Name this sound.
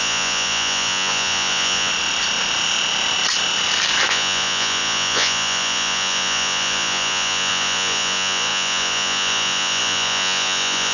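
hiss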